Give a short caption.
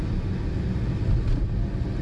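Electric car driving at road speed: a steady low rumble of tyre and wind noise, with no engine sound.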